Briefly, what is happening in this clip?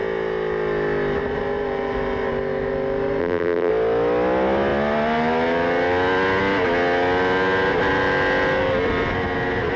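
Sport motorcycle engine heard onboard at racing speed, with wind rush over the fairing.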